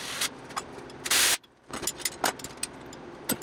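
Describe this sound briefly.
Scattered light metallic clicks and clinks of hand tools against a bare engine cylinder head and its studs.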